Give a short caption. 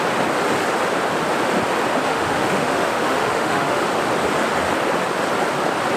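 Whitewater rushing and churning over rocks in a steady roar of water noise.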